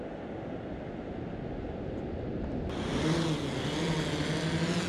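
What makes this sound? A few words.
drone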